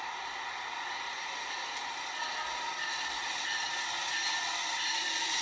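Amtrak P42DC diesel-electric locomotive approaching a station platform: a steady engine drone and rail noise that grows louder toward the end as the train nears.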